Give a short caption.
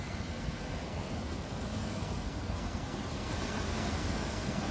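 Rough sea breaking over rocks.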